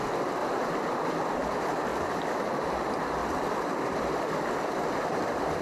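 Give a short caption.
Fast, muddy river water rushing steadily over rocks and through small rapids.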